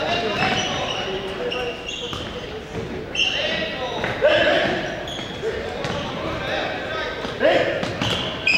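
Futsal game in a gym: players shouting to one another, with the ball thudding off feet and the hardwood floor, all echoing in the large hall.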